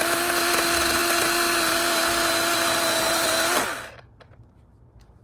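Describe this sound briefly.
DeWalt DCCS620 20V MAX brushless battery chainsaw running steadily as it cuts through a log.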